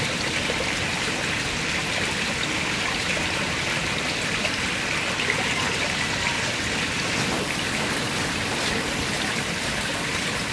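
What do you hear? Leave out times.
Running water trickling steadily, an even hiss with a few faint drips.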